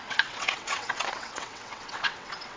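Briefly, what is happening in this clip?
Two dogs eating from bowls: a continuous run of irregular crunching chews and sharp clicks.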